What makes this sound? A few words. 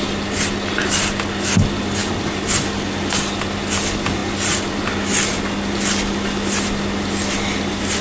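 pet brush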